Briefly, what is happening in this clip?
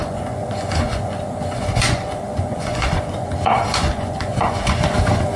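Pink chocolate being chopped with a kitchen knife on a wooden cutting board.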